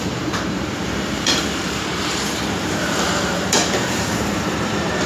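A steady mechanical hum with two sharp knocks, one a little under one and a half seconds in and one about three and a half seconds in.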